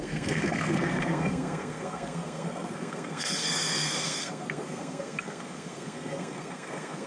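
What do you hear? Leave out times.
Scuba diver breathing through a regulator underwater: a hiss on each inhale.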